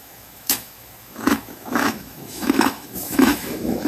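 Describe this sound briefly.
A person chewing crunchy food close to the microphone.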